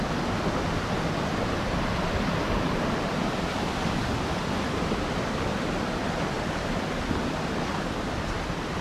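Steady rushing of a shallow river running over rocks and a small cascade.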